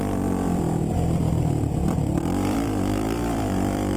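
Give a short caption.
2006 Yamaha YFZ450 ATV's stock single-cylinder four-stroke engine under hard riding, its pitch climbing and falling again and again as the throttle is opened and chopped.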